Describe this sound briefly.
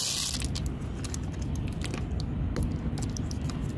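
Metal deck hardware being handled by hand.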